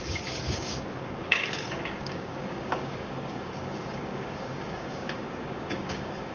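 Hands rubbing and handling at a wooden kitchen cabinet door, with a sharper click about one and a half seconds in and a few light clicks and taps after it, as the door is opened and a cabinet handle and its screws are fitted by hand.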